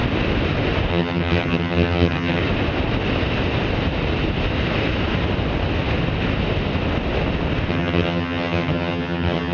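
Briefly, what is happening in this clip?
BMW F650GS motorcycle cruising at a steady speed: an even, unbroken rush of engine, wind and road noise on the bike-mounted camera's microphone.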